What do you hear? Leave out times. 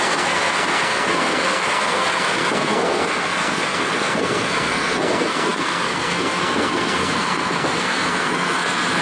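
Kubota DC105X tracked combine harvester working in a rice field: its diesel engine and threshing gear run with a steady whine.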